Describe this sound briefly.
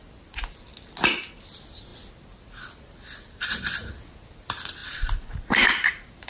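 Hands handling loose sequins and small plastic and rubber toys: scattered short clicks, taps and scratchy rustles.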